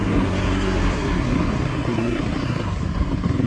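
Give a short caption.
450cc four-stroke dirt bike engine being ridden, its pitch rising and falling with the throttle.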